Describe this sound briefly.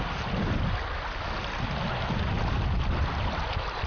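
Shallow creek water running and rippling over stones, a steady rushing hiss, with wind buffeting the microphone in low rumbles.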